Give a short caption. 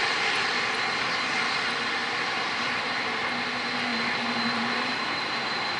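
Boeing 747-400F jet engines running steadily: a dense roar with a thin high whine held over it, swelling and easing slightly.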